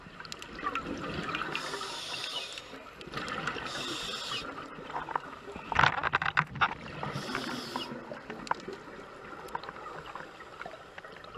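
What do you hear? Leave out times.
Scuba breathing through a regulator, heard underwater through a camera housing.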